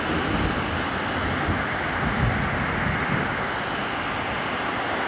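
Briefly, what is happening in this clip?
Heavy rain pouring steadily onto a corrugated metal roof, an even hiss of drops.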